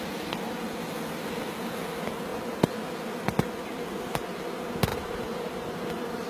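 Steady buzzing of insects, like bees, with five sharp clicks in the middle, the first the loudest.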